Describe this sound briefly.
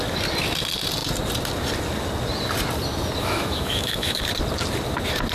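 Fillet knife cutting along an albacore tuna on a plastic cutting board.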